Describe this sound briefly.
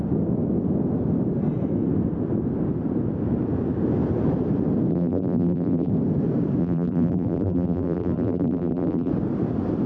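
Wind blowing on the microphone: a steady rushing rumble with no breaks or distinct events.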